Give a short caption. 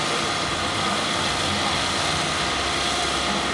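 A long loaded CSX coal train of open hopper cars rolling past at a steady speed, with a continuous rumble of steel wheels on rail.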